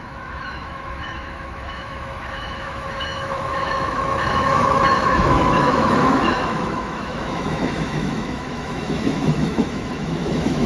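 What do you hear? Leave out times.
Amtrak electric passenger train approaching and running through the station at speed, with a steady whine as it nears. The rumble and clatter of the passing cars follows.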